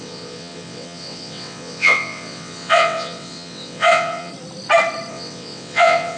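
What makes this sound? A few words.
dog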